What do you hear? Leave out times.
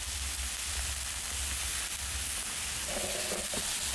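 Liver pieces and red pepper strips sizzling on a hot iron sac griddle over wood embers, a steady frying hiss, with a low rumble coming and going underneath.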